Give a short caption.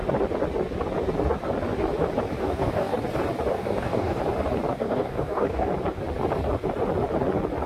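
Wind buffeting the microphone with a steady low rumble, over the continuous wash of sea waves breaking on a rocky shore.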